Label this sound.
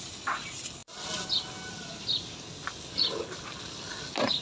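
bird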